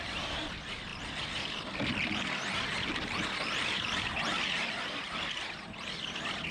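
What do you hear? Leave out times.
ZD Racing EX07 1/7-scale brushless electric RC drift car driving on block paving: tyre scrub and drivetrain noise that swells and fades several times as the car accelerates, slides and passes.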